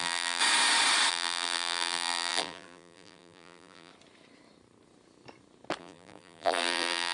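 Cordless drill running steadily as it bores into a wooden chair rail toward the old dowel pins, for about two and a half seconds. It stops, a few small clicks follow in the quiet, and the drill starts again near the end.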